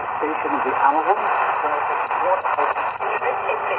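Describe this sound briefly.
A shortwave voice broadcast through the small speaker of an XHData D219 portable radio, the voice half-buried in hiss and distortion.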